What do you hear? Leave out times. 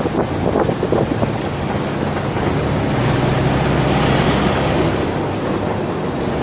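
Ride noise from inside the open passenger cab of a tuk-tuk in city traffic: engine, road and wind noise with many knocks and rattles.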